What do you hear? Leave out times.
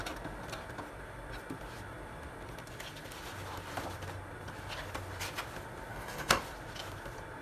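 Handling at a Brother sewing machine: scattered light clicks and the rustle of a leather vest being shifted and pulled out from under the needle.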